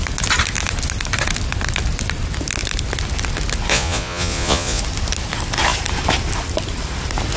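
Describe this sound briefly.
Twigs burning in a small folding metal wood stove, crackling with sharp pops scattered irregularly throughout, over a steady low rumble.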